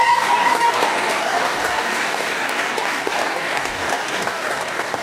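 Audience applauding, the clapping slowly dying down, with one short high call over it in the first second.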